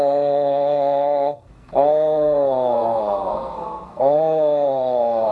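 A man's voice intoning a sustained, low-pitched 'oh' vowel three times, each tone held for about two seconds with a short breath between, the second sagging slightly in pitch: a vocal resonance exercise on a rounded vowel.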